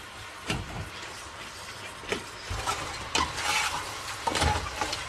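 Raw chicken pieces being stirred and turned in a hot nonstick pot of sautéing onions and butter with a plastic spoon: scrapes and knocks of the spoon against the pot over a faint sizzle as the chicken starts to sear. The stirring gets busier about halfway through.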